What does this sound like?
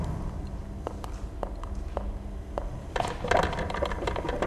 Sound effects > Objects / House appliances
A coffe maker in a theatre recorded with my own microphone
atmophere, recording